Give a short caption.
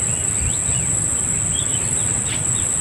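Steady, high-pitched chorus of crickets and other insects, with faint scattered chirps over it.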